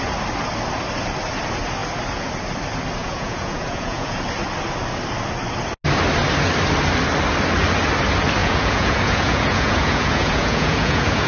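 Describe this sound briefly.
Steady rushing noise of heavy rain and running floodwater, with no speech.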